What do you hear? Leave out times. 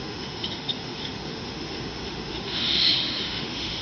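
Outdoor bush ambience: a steady high insect drone over a low rumbling haze.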